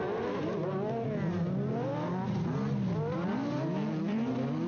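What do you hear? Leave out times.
Several autocross buggy engines revving hard, their pitches sweeping up and down over one another as the buggies accelerate and slow through the dirt-track corners.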